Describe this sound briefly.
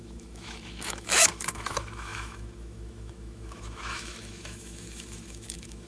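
Rubbing and scraping of a rubbery cactus-shaped object turned over in the hands, in a few short strokes.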